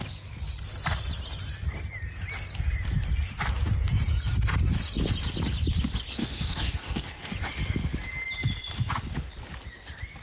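Horse trotting on a soft sand arena surface, its hoofbeats falling in a steady muffled rhythm that is loudest about halfway through as the horse passes close.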